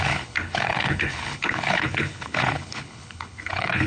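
Turbo 400 forward hub being worked by hand down into the clutch drum, metal parts rubbing and clicking in irregular bursts as it is twisted to line up, not yet seated.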